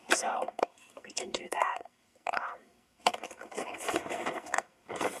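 Soft, whispered speech in short phrases, with light clicks and taps from a cardboard box being handled and tilted.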